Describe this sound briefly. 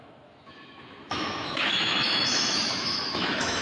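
Doubles badminton rally in a large echoing hall: shoes squeaking on the court and rackets hitting the shuttlecock.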